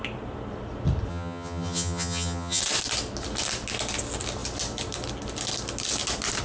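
Foil wrapper of a Pokémon Fusion Strike booster pack crinkling and tearing open in a run of sharp rustles, loudest about three seconds in.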